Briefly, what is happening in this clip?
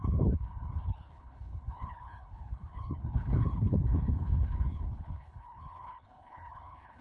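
A migrating flock of common cranes calling overhead, a dense, continuous chorus of many overlapping trumpeting calls.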